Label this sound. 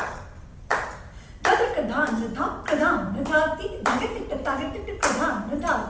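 hand claps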